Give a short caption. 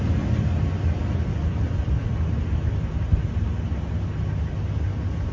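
Wind buffeting the phone's microphone outdoors: a steady, fluttering low rumble with a faint hiss above it.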